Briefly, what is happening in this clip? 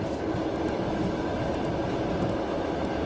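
A suburban passenger train coach running at speed, heard from inside at the window: a steady rumble of wheels on the rails.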